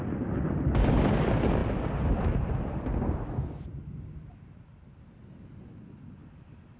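Thunderclap from a lightning strike: a sharp crack about half a second in over a rumble already under way, then the rumble dies away over the next few seconds.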